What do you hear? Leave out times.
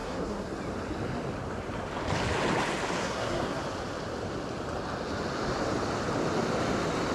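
Ocean surf breaking and washing up the beach, swelling and easing several times, with wind buffeting the microphone.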